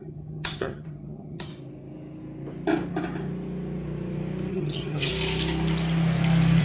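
An egg is cracked against a wok and dropped into hot cooking oil, which starts sizzling loudly about three-quarters of the way in. Before that there are a few sharp knocks over a steady low hum.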